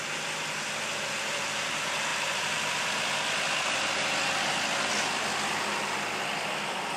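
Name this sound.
tractor engine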